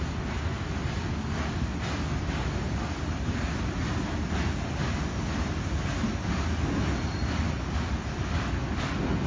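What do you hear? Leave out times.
Goods train wagons rolling past on steel rails: a steady running noise with repeated clacks as the wheels cross rail joints.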